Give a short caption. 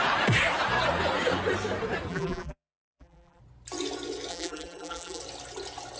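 A loud, noisy stretch with several knocks stops abruptly.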